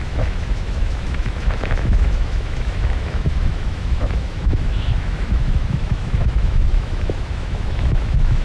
Exploración nocturna con hidrófonos de la balsa próxima a El Vilar, en la que habitan una gran cantidad de anfibios.